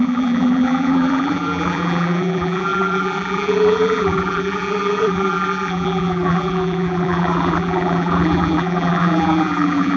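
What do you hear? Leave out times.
Kawasaki ZX-10RR inline-four superbike engine at racing speed, heard on board.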